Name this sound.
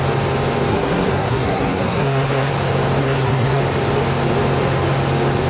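engine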